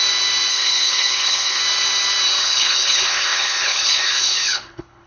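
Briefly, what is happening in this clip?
Milwaukee M18 cordless drill running at speed, drilling a pilot hole through a 3D-printed plastic part.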